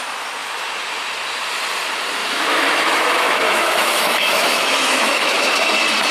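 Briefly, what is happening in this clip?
A diesel multiple-unit train passing the level crossing.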